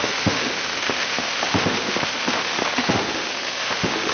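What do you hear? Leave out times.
Long hanging strings of Chinese firecrackers going off in one continuous, dense crackle of rapid small bangs that never lets up.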